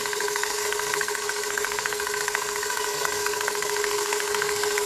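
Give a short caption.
A 1999 Toyota Corolla's 1ZZ-FE four-cylinder engine running steadily with a knocking from the accessory belt area. The owner traces the knock to the power steering pump pulley, which is tight, and wonders whether the pump bearings or the belt tensioner is to blame.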